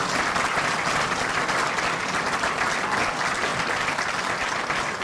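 Theatre audience applauding: dense, steady clapping from many hands, with the actors on stage joining in.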